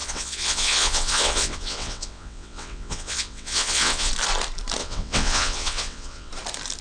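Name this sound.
card pack wrapper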